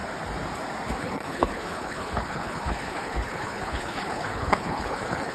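Steady rushing of a stream running beside the trail, with a few soft footsteps on the dirt path.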